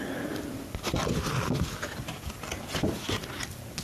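A paper lottery scratch card being handled and laid down on a granite countertop: faint rustles and light taps, a cluster about a second in and another about three seconds in.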